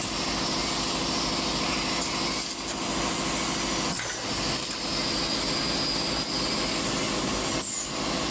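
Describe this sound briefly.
An automatic vacuum cup sealing machine running steadily: a mechanical hum with stretches of hissing air and occasional sharp clacks as the sealing press cycles.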